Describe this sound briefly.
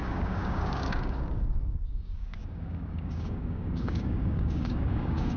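Aerosol spray-paint can hissing in short bursts as letters are painted.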